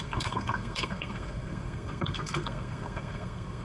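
Ice cubes in a tall drinking glass clicking and crackling in irregular sharp ticks as cold almond milk is poured over them, with a faint trickle of the pour.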